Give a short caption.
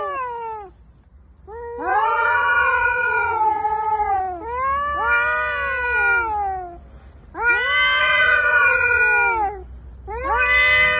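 Two domestic cats caterwauling at each other in a face-off.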